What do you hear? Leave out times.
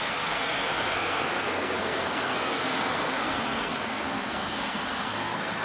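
Several cars passing on a wet road, one after another, their tyres hissing on the water; each pass swells up and fades away.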